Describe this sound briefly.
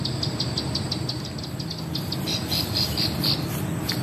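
Recorded call of a female plain prinia (prenjak sawah) played from a handheld MP3 bird-call player as a lure.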